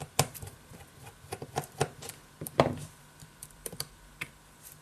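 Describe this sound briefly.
Small irregular clicks and taps of metal tweezers and parts against a smartphone's plastic and metal frame during disassembly, over a faint steady hum.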